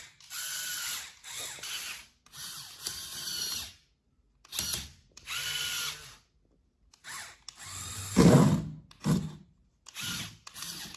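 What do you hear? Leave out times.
Electric motors and plastic gearing of a motorised Lego Technic climbing car whirring in many short stop-start bursts.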